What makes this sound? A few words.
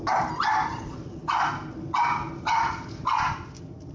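dog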